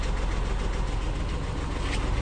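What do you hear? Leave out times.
Sailboat's inboard diesel engine running steadily under way.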